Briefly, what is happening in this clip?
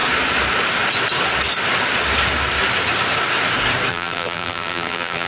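Steady rain falling, an even hiss of drops.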